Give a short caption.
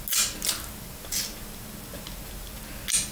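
Wet mouth smacks as fingers are licked and sucked clean of barbecue sauce.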